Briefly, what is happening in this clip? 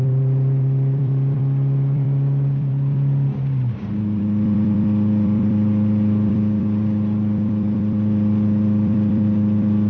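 Honda Civic Type R's 1.6-litre VTEC four-cylinder engine heard loud from inside the cabin while driving.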